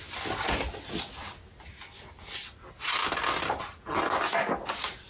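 Pages of a large hardcover picture book being turned and the book handled: a few short paper rustles and soft knocks, the sharpest about half a second in and another cluster from about three to four and a half seconds in.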